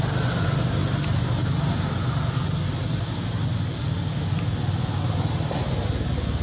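Steady high-pitched insect chorus over a continuous low rumble.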